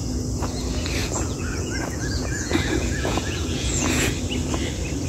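Rural outdoor ambience: small birds chirping in short repeated notes through the middle, over a steady high insect hiss and a low rumble.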